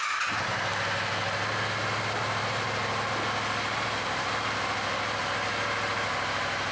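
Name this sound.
motorcycle engine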